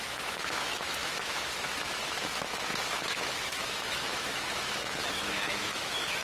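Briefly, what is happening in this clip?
Steady rain falling on shallow water, a constant hiss dotted with many sharp, irregular drop hits.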